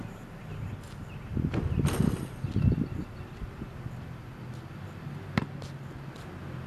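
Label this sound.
basketball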